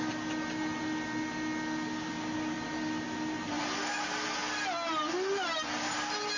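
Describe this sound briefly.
Handheld wood router running as it trims the edges of a wooden subwoofer box, its motor pitch dipping under load and recovering again and again. Underneath is the steady whine of the dust-extraction vacuum hooked to the router.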